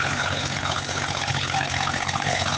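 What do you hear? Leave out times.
Mahindra 275 DI tractor's diesel engine running as the tractor drives through paddy-field mud on cage wheels. It grows steadily louder as the tractor comes closer.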